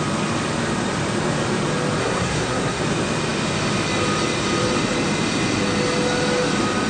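Steady mechanical hum and hiss of an engineering workshop, with a few faint steady tones, from machinery running in the shop; the crankshaft in the balancing machine is not yet turning.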